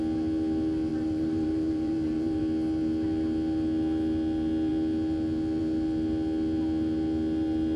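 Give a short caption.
Boeing 737 jet engine drone heard inside the cabin during the climb after takeoff: a steady hum with one strong low tone and its overtones over a rushing noise.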